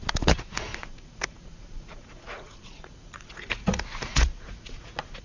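A dog nosing at a computer's webcam: close knocks, clicks and rubbing right against the microphone, in a burst near the start and another around three and a half to four and a half seconds in.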